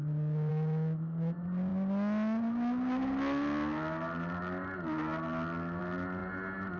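Suzuki GSX-R 750's inline-four engine heard from on board, accelerating hard with the pitch climbing steadily. The revs dip briefly about four and a half seconds in, as at a gear change, then climb slowly again before falling sharply near the end.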